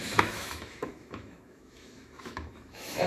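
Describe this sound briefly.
Marker pen scratching on a small whiteboard as words are written, in short irregular strokes.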